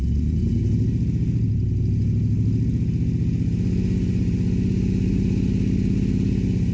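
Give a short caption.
Supercharged Oldsmobile Cutlass engine accelerating hard, its pitch climbing again and again as it pulls through the gears.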